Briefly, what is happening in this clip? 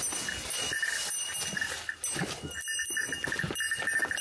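Crows cawing repeatedly.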